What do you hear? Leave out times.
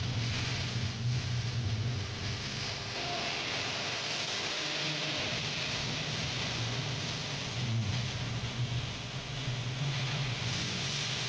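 Stick (rod) welder's electric arc crackling and hissing steadily.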